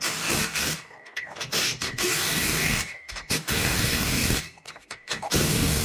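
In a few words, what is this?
impact wrench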